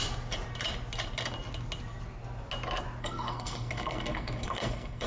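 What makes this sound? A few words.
nut and bolt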